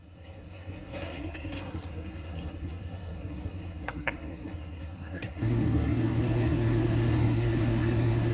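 A machine's engine running with a steady low hum. It comes in much louder about five and a half seconds in, holds even, and cuts off abruptly about three seconds later.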